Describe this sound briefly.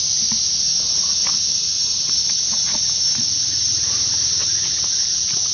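A steady, high-pitched forest insect chorus drones throughout.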